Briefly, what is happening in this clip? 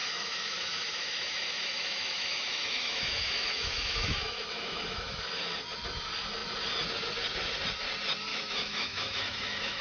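Cordless DeWalt drill spinning a wire wheel brush against a rusty metal shaft on a lawn mower transmission, scouring the rust off to make it smooth. The drill runs steadily.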